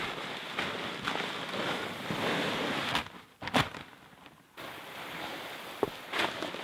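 Pea gravel poured out of a bag onto the ground, a rushing rattle of small stones. It stops briefly about three seconds in, with one sharp knock in the pause, then starts again with a few clicks.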